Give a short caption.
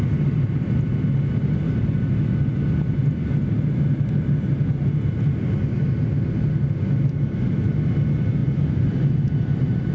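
Jet airliner's engines and rushing air heard from inside the passenger cabin during the climb after takeoff: a steady, loud low drone.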